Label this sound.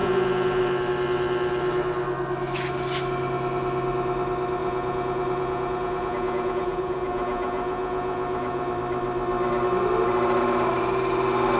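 belt sander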